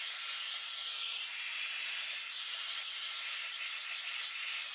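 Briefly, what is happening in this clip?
Revlon One-Step Hair Dryer & Styler running on its low setting: a steady rush of blown air with a thin high whine from its fan motor, as the paddle brush is drawn through hair.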